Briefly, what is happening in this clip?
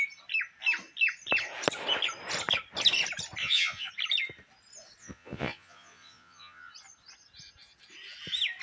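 Birds squawking and chattering harshly while fighting: rapid, rasping calls in three long bouts separated by short lulls.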